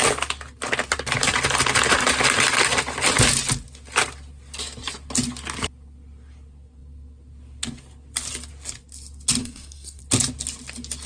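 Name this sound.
plastic bag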